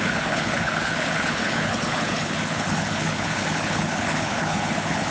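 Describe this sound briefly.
Nuffield tractor engines running steadily under load while driving trailed Dronningborg combine harvesters threshing grain: a steady engine note mixed with the noise of the combines' threshing machinery.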